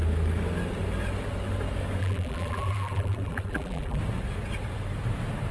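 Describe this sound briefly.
Car traffic on a city street heard from a moving bicycle: a steady low engine and road rumble.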